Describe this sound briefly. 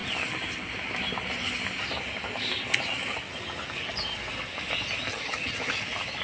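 Mustard gravy for hilsa curry bubbling at the boil in a pan, a steady hiss and patter, with a few sharp clicks.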